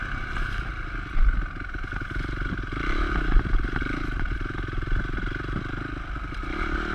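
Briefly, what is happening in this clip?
Honda CRF250X dirt bike's four-stroke single-cylinder engine running while ridden over rough trail, the revs rising and falling with the throttle. Frequent knocks and rattles from the bike over the uneven ground run through it.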